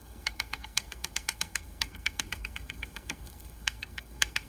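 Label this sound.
tool tapping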